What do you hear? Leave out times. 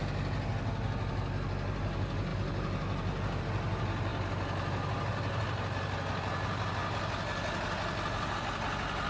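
International 4700 dump truck's diesel engine idling steadily.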